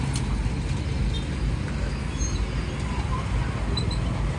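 Steady low rumble of street traffic, with a single light click about a third of a second in.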